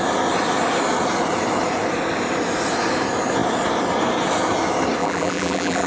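Handheld gas torch burning with a steady rushing flame, heating an engine crankcase half around the crankshaft bearing so the case expands and lets go of the bearing.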